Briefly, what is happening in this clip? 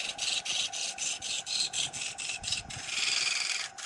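Wood lathe turning a laminated wood blank while a gouge cuts it: a rasping, scraping hiss of shavings coming off, broken by many short gaps as the tool lifts and re-engages. A steady tone runs underneath.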